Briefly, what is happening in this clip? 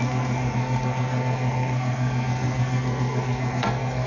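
Juice from a can of mushrooms being poured into a simmering pot of ground beef and diced tomatoes, over a steady low hum.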